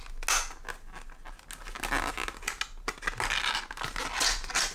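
Plastic lure packaging crinkling and rustling as a soft-plastic shad is taken out of its bag, with several sharp crackles, the loudest about half a second in and two more close together around four and a half seconds.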